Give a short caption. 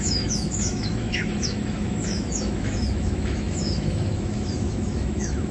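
Many small birds chirping, with short high calls all through and a few downward-sliding calls now and then, over a steady low background rumble.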